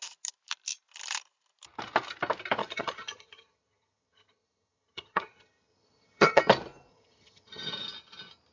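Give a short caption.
Steel hitch parts clinking and clanking on the bench as bolts and nuts come out of a pintle hitch plate and the plate is handled. A run of small metal clinks, a rattling stretch.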